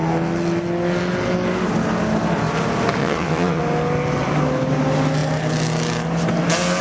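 Engines of several small enduro race cars running at speed around an oval track, their sounds overlapping, with pitches climbing slowly as they accelerate.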